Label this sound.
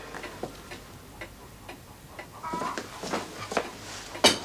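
clock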